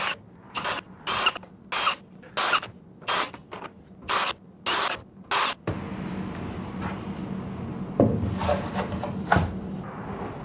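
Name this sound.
scraping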